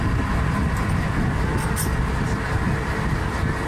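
A boat's engine running with a steady low rumble and a faint even hum.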